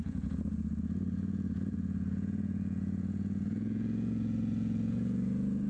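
Polaris Sportsman 1000 ATV engine pulling away from idle, its note climbing steadily over several seconds as it accelerates across grass, then holding.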